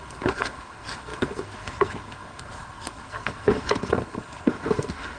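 Small wooden blocks being set down and shuffled inside an empty plastic mixing bucket: light scattered taps and scrapes, with a sharper knock about three and a half seconds in and another near the end.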